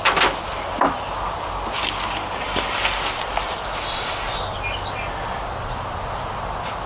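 Ratchet strap being thrown over a wooden hive box: a few light clicks, then one sharp knock about half a second in as the strap's end strikes the box. Faint bird chirps follow.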